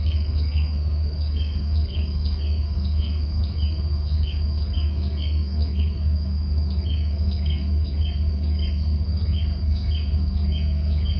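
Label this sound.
insects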